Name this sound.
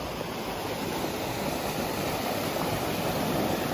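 creek rapid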